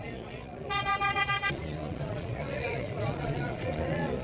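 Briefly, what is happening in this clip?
A vehicle horn honking in two quick runs of short toots.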